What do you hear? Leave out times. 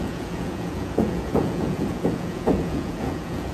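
Plastic play balls knocking and clattering again and again, over a steady rumbling background and voices.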